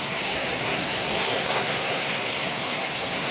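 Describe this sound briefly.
Rainwater runoff rushing down a rocky roadside channel, a steady, even rush of flowing water, with a couple of brief faint clicks.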